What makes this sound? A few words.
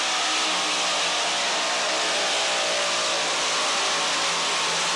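tractor engine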